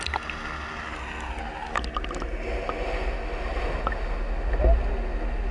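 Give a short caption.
Shallow water sloshing and gurgling around a flounder gig as it moves through the water.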